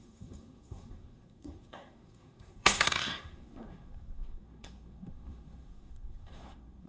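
Refrigerator door pulled open with one sudden loud rush about three seconds in, then softer clinks and knocks of glass beer bottles as one is taken from a six-pack on the shelf, over a low hum.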